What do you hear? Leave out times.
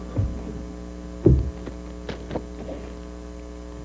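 Steady electrical mains hum under handling noises: rustling and clicks as a cardboard box and a carded blister package are handled.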